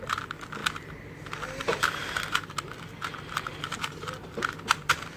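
Plastic 3x3 Rubik's Cube being turned layer by layer through a move sequence: a quick, irregular run of small clicks and clacks.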